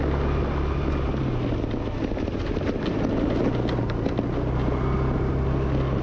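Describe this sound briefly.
Yamaha Fascino scooter's single-cylinder engine running on the move.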